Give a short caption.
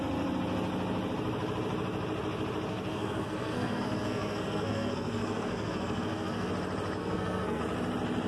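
Kirloskar air-cooled diesel engine on a concrete mixer machine with lift, running steadily under power.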